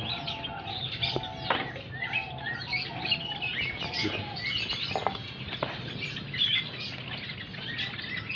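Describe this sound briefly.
A flock of caged Java sparrows chirping continuously, many short calls overlapping, with a few light knocks among them.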